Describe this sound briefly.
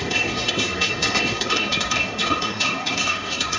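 Railroad grade-crossing bell ringing with rapid, evenly spaced strikes. Under it, the rumble of a passenger coach's wheels rolling over the crossing eases as the train moves away.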